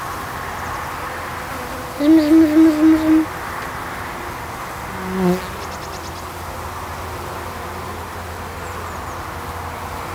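Steady hum of a honeybee colony in an open hive. About one and a half seconds in, a louder pitched, pulsing hum lasts just over a second, and a brief lower one comes near the middle.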